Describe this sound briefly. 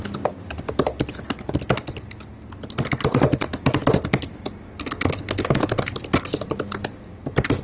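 Typing on a computer keyboard.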